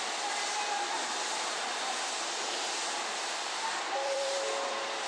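JR West 227 series electric train approaching over the station points, a steady hiss of running noise. A short steady tone starts about four seconds in.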